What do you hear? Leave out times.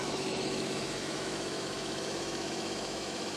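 A car's warning chime beeps steadily with the engine off.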